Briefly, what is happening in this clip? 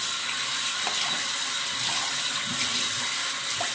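Bathroom sink tap running full with splashing as a man rinses his head under it.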